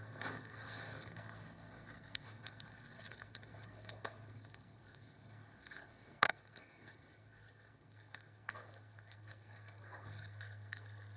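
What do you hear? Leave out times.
Strips of fresh coconut leaf rustling and scraping against each other as they are woven into a ketupat casing.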